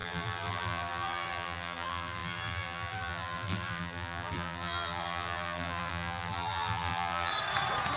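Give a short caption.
Busy indoor sports-hall din during volleyball play: many voices, balls thudding on the hardwood floor and short high squeaks scattered throughout.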